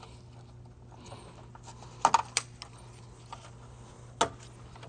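Sharp clicks and clatter of car parts and tools being handled: a quick cluster of three about two seconds in and a single click a couple of seconds later, over a steady low hum.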